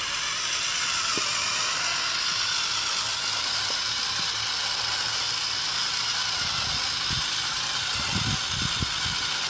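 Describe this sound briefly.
Small electric motor and gearing of a homemade RC model tractor whirring steadily as it pulls a miniature harrow through sand.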